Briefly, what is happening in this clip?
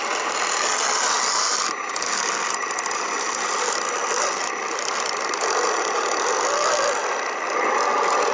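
Electric radio-controlled scale off-road trucks driving: a steady mechanical whir of the motor and gear drivetrain, with rattling and tyre noise over wet and rough ground.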